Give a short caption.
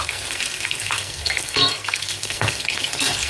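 Breaded fish fingers frying in hot oil in a stainless steel pan: a steady crackling sizzle, with a few sharp clicks of the spatula against the pan as they are turned.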